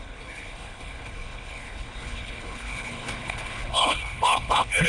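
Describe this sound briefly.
Motorboat engine and rushing water heard from across a lake, steady and low, growing slightly as the boat tows a barefoot water skier closer.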